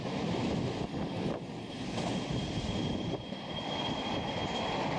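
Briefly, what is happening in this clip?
Nankai 8000-series airport express train passing through a station without stopping.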